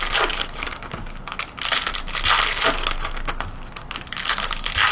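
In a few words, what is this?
card pack wrapper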